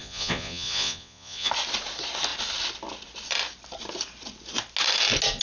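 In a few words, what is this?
sewing machine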